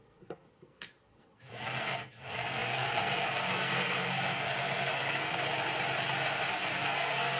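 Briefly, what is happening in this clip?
Small electric motor and plastic gearing of a Tyco US 1 Electric Trucking set whirring: two short bursts.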